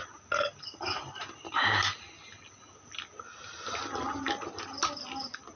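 Slurping spicy chicken curry gravy straight from the rim of a steel plate. There is a loud slurp about two seconds in and softer ones around four to five seconds, with a sharp click just before the first.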